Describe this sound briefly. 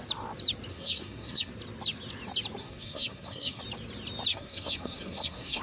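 A brood of Muscovy ducklings peeping without pause.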